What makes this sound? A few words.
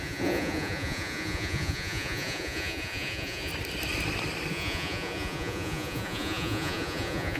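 vehicle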